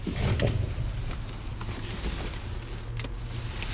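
Plastic trash bags and loose rubbish rustling and crinkling as gloved hands dig through a dumpster, with a steady low rumble underneath.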